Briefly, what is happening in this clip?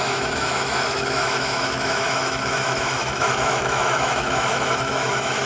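Vertical CNC turning-and-milling machine working the face of a large metal disc with its milling spindle.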